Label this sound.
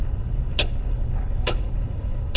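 mantel clock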